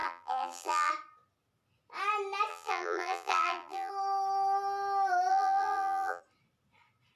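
A young girl singing without words the recogniser could catch: a few short phrases, then one long held note for about two and a half seconds that stops abruptly near the end.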